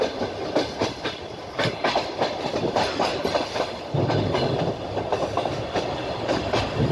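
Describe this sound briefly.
Passenger train under way, heard from inside the carriage: the wheels clatter over rail joints and points in a dense, irregular clickety-clack over a steady rumble.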